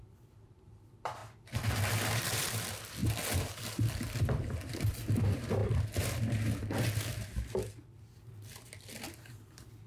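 Brown kraft wrapping paper crinkling and rustling as it is unfolded by hand. It starts about one and a half seconds in and dies down to faint rustles about seven and a half seconds in.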